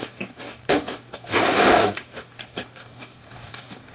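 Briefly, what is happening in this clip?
Mouthful of crunchy ring cereal in milk being chewed close to the microphone: a string of short crunches.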